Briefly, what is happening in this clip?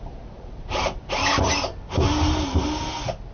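Cordless drill-driver backing out the screws that hold the cable brackets to lawnmower handlebars.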